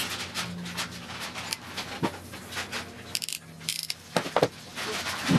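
Handling noise from a stepper motor's stripped wire leads being sorted by hand: scattered light clicks and rustles, with a brief scraping rub a little past the middle and a few sharper clicks near the end.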